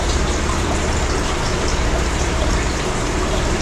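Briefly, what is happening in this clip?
Aquarium filter water circulating, a steady trickling and splashing over a low constant hum.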